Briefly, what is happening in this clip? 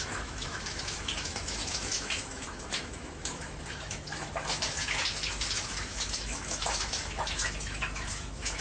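Water splashing and pattering in irregular bursts.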